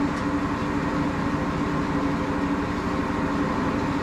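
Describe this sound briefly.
Plastic-can blow-moulding machinery running with a steady, loud drone and a constant hum, unchanging throughout, with a few faint knocks from handling.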